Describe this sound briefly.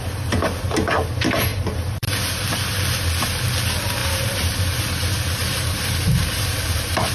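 A spatula scraping and knocking against a non-stick pan as nam (Thai fermented pork) and scrambled egg are stir-fried dry, over a faint sizzle.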